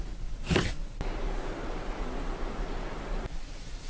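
A single sharp click about three-quarters of a second in, as a seat's fabric pull-strap release is worked, then a couple of seconds of soft rustling as a hand moves over the seat upholstery.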